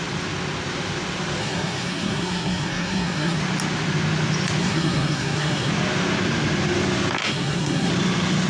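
Steady low, wavering mechanical hum like a fan or motor running, with a few light clicks and one sharper click about seven seconds in from handling the mixer's fader circuit board.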